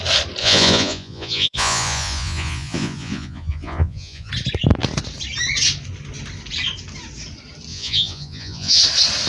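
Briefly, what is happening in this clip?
Cordless drill driving screws into pallet-wood slats.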